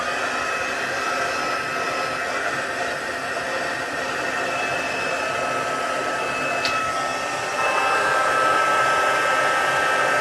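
Craft embossing heat gun clicking on, then blowing steadily with a faint whine, melting white embossing powder onto cardstock. It grows a little louder about seven and a half seconds in.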